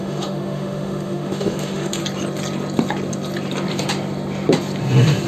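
Cane Corso's soft, wet mouth sounds as it noses, licks and smacks at a strawberry held to its muzzle, with a few small clicks about three and four and a half seconds in.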